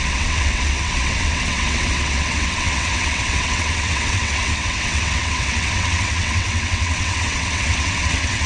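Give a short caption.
Sonex light aircraft in flight: the engine and propeller drone steadily under a heavy rush of wind and low rumbling buffeting on a microphone mounted under the wing.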